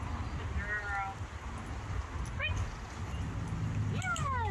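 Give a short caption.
A dog whining in high, falling whimpers.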